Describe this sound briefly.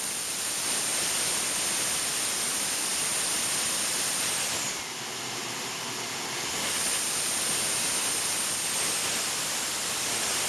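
Jets-Munt Merlin M100 model turbojet running at full power, around 150,000 rpm: a loud, steady jet roar with a thin, high-pitched turbine whine.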